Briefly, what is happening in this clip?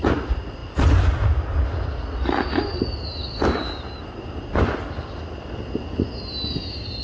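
Aerial firework shells bursting: a run of sharp booms.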